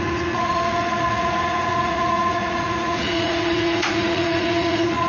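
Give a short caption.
Steady hum of dockside machinery with a fixed high whine.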